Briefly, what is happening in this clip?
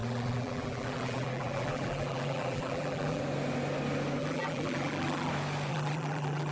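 Fire truck engines in several cut-together shots.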